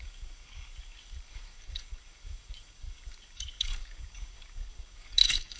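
Light metal clicks and clinks of engine parts being handled, the loudest about five seconds in, over a low rumble of handling noise.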